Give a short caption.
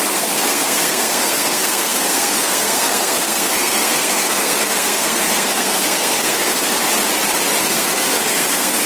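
Heavy rain falling on tiled roofs: a steady, dense hiss of the downpour.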